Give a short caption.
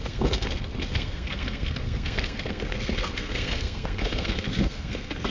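Mountain bike descending a dirt trail, heard from an action camera on the rider: wind buffeting the microphone in a heavy rumble, over tyres crunching on dirt and gravel and the bike rattling.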